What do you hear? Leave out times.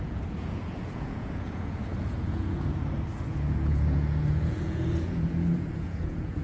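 Street traffic rumbling steadily.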